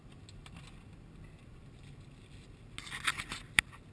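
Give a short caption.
Steady low road and engine noise inside a moving car's cabin.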